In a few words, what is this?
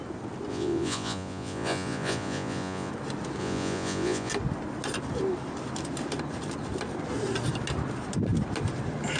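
hand tools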